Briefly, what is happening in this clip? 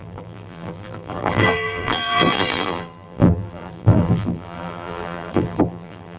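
Sped-up time-lapse sound of deck boards being cut and handled: rapid knocks, clatters and clinks.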